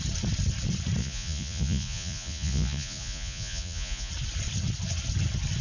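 Wind noise on the microphone: irregular low rumbling gusts over a steady rushing hiss.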